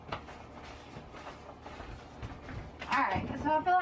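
Small paint roller worked up and down a wallpapered wall, a run of soft, irregular scuffing strokes. Near the end a woman's voice comes in.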